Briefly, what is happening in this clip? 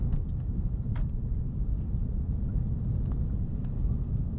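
Steady low rumble inside the cabin of an Airbus A340-300 on approach to land: the noise of its four CFM56 engines and the airflow, heard from a window seat over the wing with the flaps extended.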